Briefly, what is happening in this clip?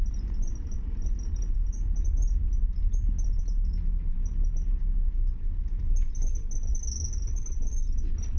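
Bus engine and road rumble heard inside the cabin of a moving single-deck bus: a heavy, steady low rumble, with the engine note rising and falling as the bus drives on.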